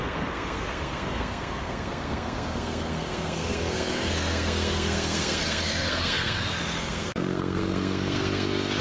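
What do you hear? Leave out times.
Jet airliners on landing approach.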